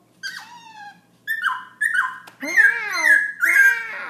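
A caged black-throated laughingthrush singing. First comes a string of short whistled notes that slide down in pitch. From about two and a half seconds in come louder arched, voice-like calls that rise and fall.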